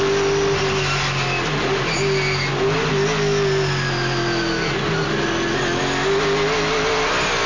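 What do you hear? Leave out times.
Race car's 377-cubic-inch Chevrolet small-block V8 (about 600 hp) running hard, heard from inside the cabin.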